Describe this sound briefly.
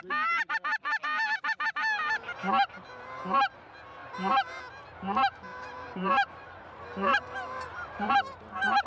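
Canada goose honking and clucking.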